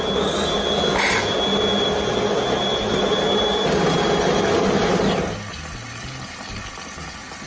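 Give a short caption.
DeLonghi PrimaDonna S Deluxe ECAM 28465M super-automatic espresso machine frothing milk through its Latte Crema milk carafe for a cappuccino.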